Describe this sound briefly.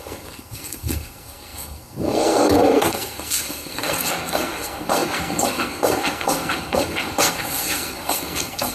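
Clothes being handled: fabric rustling with scattered small knocks, and a dresser drawer sliding as folded laundry is put away.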